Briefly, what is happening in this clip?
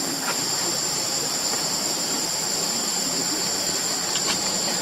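Steady, high-pitched insect chorus, with a few faint clicks scattered through it.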